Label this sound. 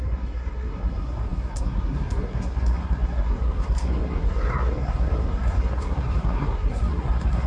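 vehicle engine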